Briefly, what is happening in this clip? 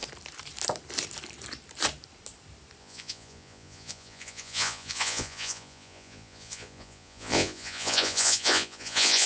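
Glossy slime being squeezed, stretched and kneaded by hand, with wet crackling and squishing.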